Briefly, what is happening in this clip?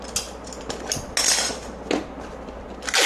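Clear packing tape pulled off its roll in about a dozen short, loud, rasping rips as strips are wrapped onto a cardboard box.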